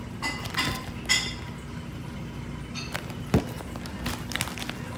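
Clear plastic sleeves of sticker sheets rustling as they are handled, with a few light clicks and taps.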